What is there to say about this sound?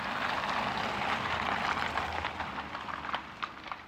Sound effects > Vehicles
an electric vehicle driving by
vehicle, electric, driving